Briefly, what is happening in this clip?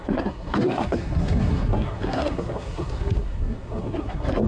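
Water splashing and slapping against the hull of a Sea-Doo Fish Pro personal watercraft at sea, in irregular bursts, with wind buffeting the microphone.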